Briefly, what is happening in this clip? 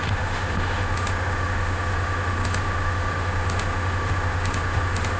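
Typing on a computer keyboard: scattered keystrokes.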